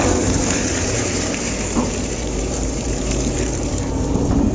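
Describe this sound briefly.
Stainless steel organic waste shredder-dewatering machine running with a steady motor hum.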